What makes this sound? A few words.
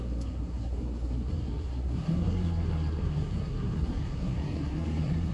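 car engine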